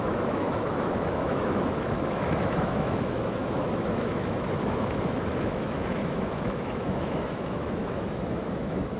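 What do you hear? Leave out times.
Longboard wheels rolling over asphalt at high downhill speed.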